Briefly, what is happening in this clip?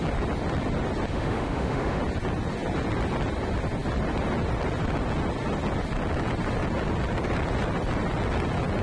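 Loud, steady rush of wind buffeting the microphone, over the low rumble of a moving Mumbai suburban local train.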